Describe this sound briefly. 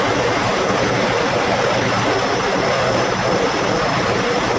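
Diesel semi-truck engine idling: a loud, steady, unchanging drone with a low hum beneath it.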